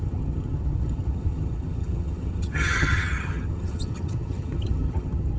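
Steady low rumble of a Chevrolet S-10 pickup's engine and road noise, heard from inside the cab, with a brief hiss about two and a half seconds in.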